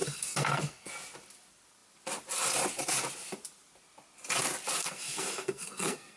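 Cardboard shipping box being handled and opened on a wooden desk: irregular knocks, scrapes and rubbing of cardboard, with a couple of short quiet pauses.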